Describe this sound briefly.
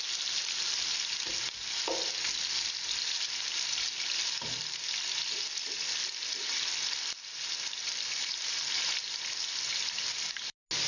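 Sliced onions and whole spices frying in hot oil in a pot: a steady sizzle, with a wooden spoon stirring and scraping against the pot now and then. The onions are being browned to golden brown.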